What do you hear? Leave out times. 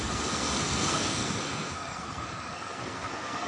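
Steady roar of heavy surf breaking against a seawall, blended with road traffic noise.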